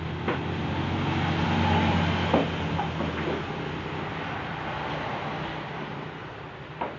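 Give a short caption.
A motor vehicle's engine passing by.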